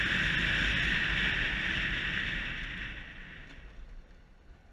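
Steady wind rush and running noise of a Yamaha YBR125 motorcycle on the move, a loud even hiss over a low rumble, dying away over the last two seconds.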